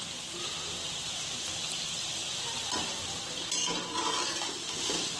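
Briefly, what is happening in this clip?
Potato pakoras deep-frying in hot oil in a kadai.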